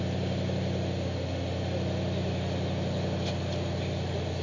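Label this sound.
engine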